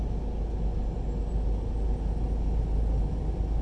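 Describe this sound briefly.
Steady low road and engine rumble inside a vehicle's cabin while driving at highway speed.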